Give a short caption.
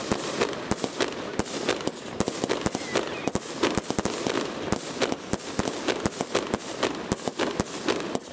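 A fireworks display barrage: aerial shells bursting in rapid succession.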